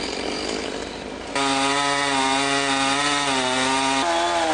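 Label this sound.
chainsaw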